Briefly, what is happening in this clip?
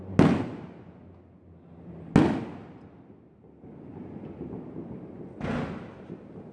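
Aerial firework shells bursting overhead.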